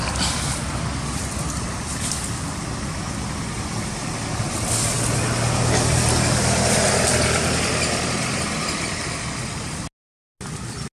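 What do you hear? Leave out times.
Low hum of motor-vehicle engines and road traffic that rises and falls.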